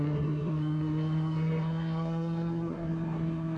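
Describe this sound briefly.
A Mazda MX-5 Miata NA's four-cylinder engine heard from inside the cabin, driven hard on track: the revs climb and fall repeatedly with throttle and gear changes.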